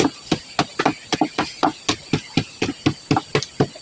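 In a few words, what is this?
soil tamping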